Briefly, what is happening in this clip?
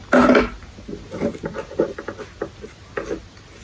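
Small plastic clicks and taps from handling a drone's opened body and feeding its wires through by hand, many quick light ticks.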